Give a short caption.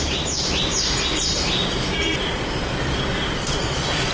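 Small bird chirping.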